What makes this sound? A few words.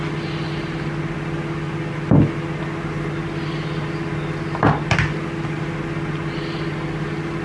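spoon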